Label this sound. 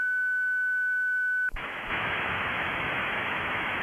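ham radio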